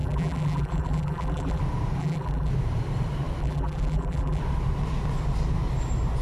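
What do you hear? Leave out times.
Interior noise of an MTR East Rail Line R-Train, a Hyundai Rotem electric multiple unit, running at speed: a steady low rumble from the wheels and running gear, with a faint steady whine, heard from inside the carriage.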